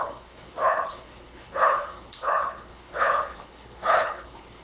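A dog barking over and over, one short bark about every second.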